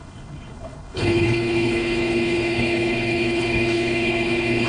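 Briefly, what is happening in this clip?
Electric motor of a vehicle lift's hydraulic power unit running with a steady hum as the truck is raised.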